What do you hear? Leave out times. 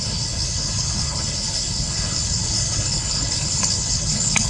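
Steady chorus of insects: a rapid pulsing buzz under a continuous high whine, with a handful of sharp clicks scattered through.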